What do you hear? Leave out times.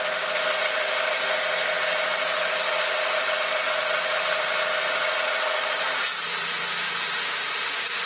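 Milling machine running a roughing shell mill through a steel bar under power feed.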